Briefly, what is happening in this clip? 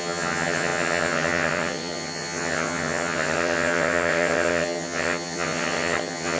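Derma DX700 handheld vacuum cleaner running with a steady whine over rushing air as its small brush nozzle is worked over a mattress; the pitch wavers a little as the nozzle moves.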